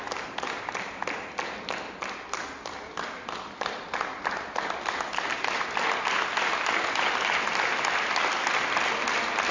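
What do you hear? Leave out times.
Audience applauding.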